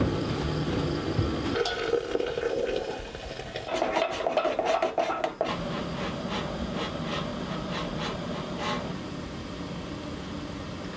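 Coffee being made by hand in a stainless steel French press: hot water poured into it, clinking and stirring inside the metal press, and coffee poured into a mug.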